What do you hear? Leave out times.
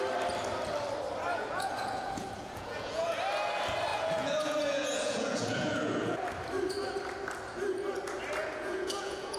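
Live basketball game sound in an echoing gymnasium: a ball dribbling on the hardwood court, with shouting from players and the crowd.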